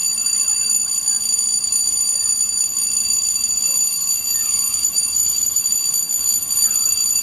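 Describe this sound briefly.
Firehouse apparatus-bay door warning alarm sounding as a steady high-pitched tone.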